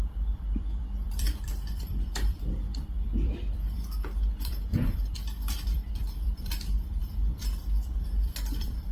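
Irregular light clicks and rattles as a kitten bats at the wooden beads of a toy abacus and a small toy ball, over a steady low hum.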